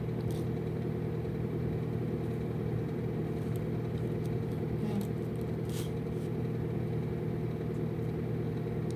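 Steady low mechanical hum from a running motor or machine, with a few faint light clicks.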